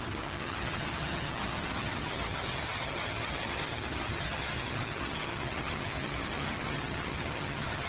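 Waterfall pouring, a steady rushing hiss of falling water, with wind rumbling on the microphone underneath.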